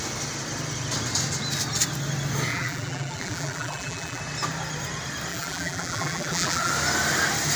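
A steady low mechanical rumble, like an engine running nearby, continues throughout.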